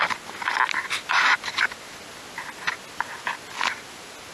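Handling noise from the camera being gripped and repositioned: a quick run of clicks and scraping rubs, then a few light ticks and taps.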